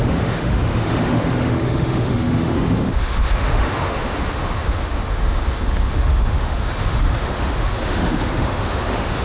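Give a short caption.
Boat engines running in a rough inlet, with waves breaking and wind buffeting the microphone.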